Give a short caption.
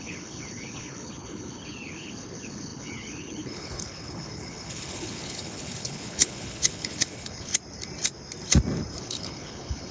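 Outdoor ambience with insects calling in trains of fast, regular pulses over a steady hiss.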